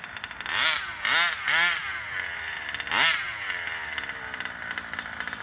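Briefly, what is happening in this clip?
Small two-stroke petrol engine of a King Motor 1/5-scale RC buggy, running and revving hard in short repeated bursts.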